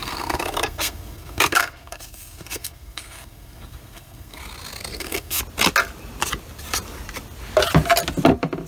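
Long shears snipping through black cardstock: a few crisp cuts, about one and a half seconds in, five and a half seconds in and near the end, with paper rustling and sliding between them.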